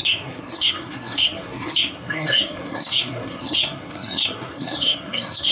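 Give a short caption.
Long-tailed shrike singing.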